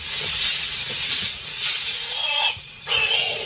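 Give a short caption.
Spotted hyenas scuffling at a warthog's burrow.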